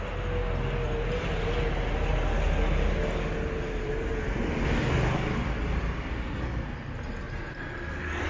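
Street traffic with small motorcycle engines running over a low rumble. A motorcycle-sidecar tricycle passes close by about halfway through, the sound swelling as it goes past.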